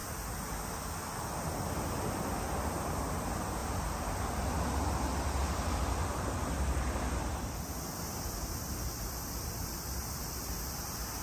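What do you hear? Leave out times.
Steady high-pitched insect chorus in summer greenery.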